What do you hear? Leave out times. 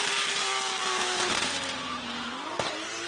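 A drift car's engine held at high revs while the car slides, with its tyres squealing.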